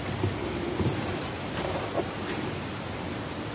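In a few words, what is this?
cricket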